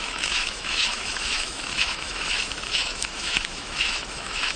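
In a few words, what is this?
footsteps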